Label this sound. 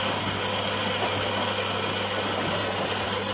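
coffee grinder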